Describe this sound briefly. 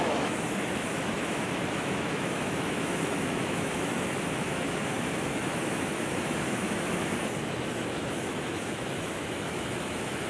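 Steady rush of a fast mountain river's white water, an even roar without pauses.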